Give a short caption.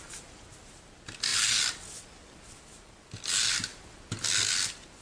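Cardstock being handled on a work mat as it is stuck into a card.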